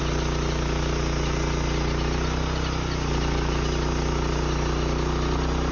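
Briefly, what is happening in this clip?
Gas engine of a Norwood portable band sawmill running steadily while the bandsaw blade cuts along a log, the sawhead pushed by hand.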